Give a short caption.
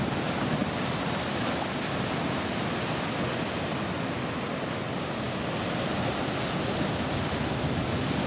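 Heavy storm surf: big waves breaking and churning in foam against the shore, a continuous loud rush of water.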